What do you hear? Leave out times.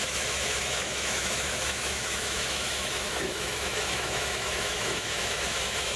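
Diesel locomotive running steadily as it moves off the turntable into the roundhouse stall.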